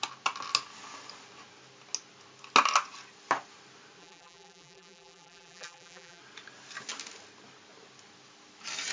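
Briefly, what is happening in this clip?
Hard plastic model-kit parts being handled and worked with a hobby knife: scattered small clicks and taps.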